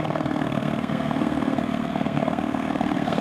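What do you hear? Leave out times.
Single-seat gyrocopter's engine running steadily at low speed.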